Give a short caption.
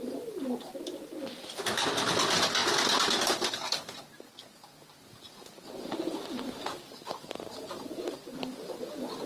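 Domestic feather-footed pigeons cooing repeatedly in low, wavering coos.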